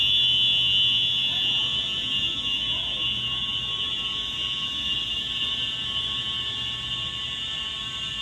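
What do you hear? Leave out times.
Space Age fire alarm horns sounding continuously during an alarm test.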